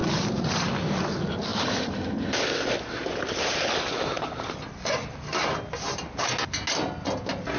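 Footsteps and rustling in dry fallen leaves, then a few sharp clanks and rattles as a folding metal mesh fire pit is unpacked and opened out, the loudest near the end.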